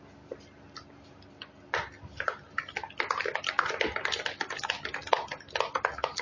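Ghee and ice being beaten by hand against the inside of a metal bowl in fast circles: a quick run of small clicks and wet rubbing that starts about two seconds in. The beating whips the ghee until it is white and creamy.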